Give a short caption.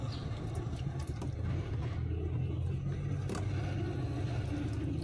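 Water splashing and sloshing in a shallow plastic tub as a kitten is washed by hand, with scattered small splashes and clicks over a steady low engine-like rumble.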